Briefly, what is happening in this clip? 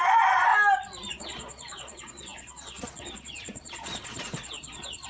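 Chickens sparring: wings flapping and striking.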